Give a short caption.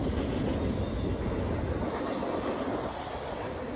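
Empty intermodal freight cars of a CN train rolling past, with a continuous rumble of wheels on rail and clickety-clack over the rail joints, swelling louder a few times as the cars go by.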